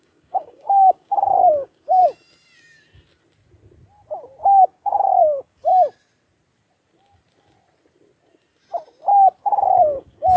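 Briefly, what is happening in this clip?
Spotted dove cooing.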